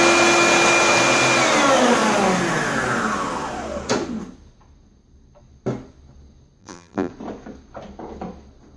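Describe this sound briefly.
Walita food processor chopping parsley, its motor running at a steady whine.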